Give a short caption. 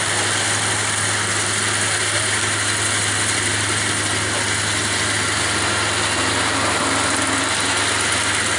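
Rice combine harvester running steadily while cutting standing rice, a constant engine hum.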